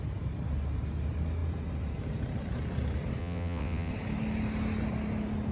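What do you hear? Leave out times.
Road traffic: a steady low rumble of car engines and tyres.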